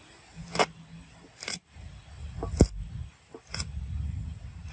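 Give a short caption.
TIG welding on a metal generator housing.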